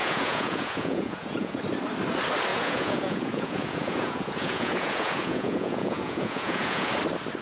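Sea waves washing and splashing in the shallows, with wind buffeting the microphone; the noise swells and eases every second or so.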